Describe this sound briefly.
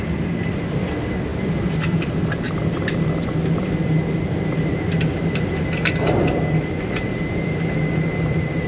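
Steady low rumble with a thin high whine from the ventilation of an indoor shooting range. Scattered small clicks and knocks come from a bolt-action rifle and its cartridges being handled and loaded at the bench.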